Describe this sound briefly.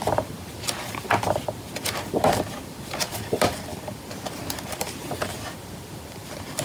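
Pages of a large hardcover book being turned by hand.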